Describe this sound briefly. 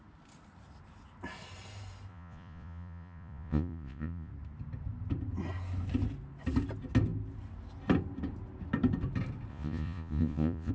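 Metal clunks, scrapes and rattles as a Suzuki Vitara's rear differential centre is slid onto the axle housing studs and its nuts are done up, over a steady low hum.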